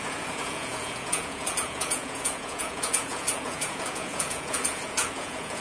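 Steady room hiss with faint, irregular clicking, a few clicks a second, starting about a second in.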